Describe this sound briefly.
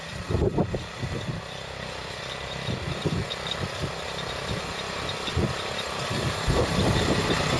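A fertilizer spreader's small engine running.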